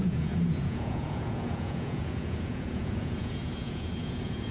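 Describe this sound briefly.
Cabin sound of a 2007 New Flyer D40LFR diesel city bus under way.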